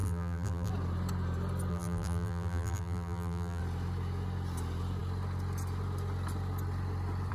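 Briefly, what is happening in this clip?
Diesel engine of heavy earthmoving machinery running steadily, a low drone with scattered light clicks.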